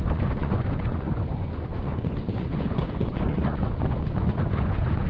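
Indian Railways passenger train running at speed, heard from outside the coach: a steady rolling rumble of wheels on rail with faint rail clicks, under heavy wind buffeting the microphone.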